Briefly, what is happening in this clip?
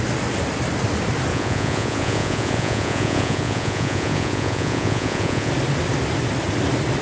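River water rushing over rocks in a fast, high flow: a steady, full rushing noise.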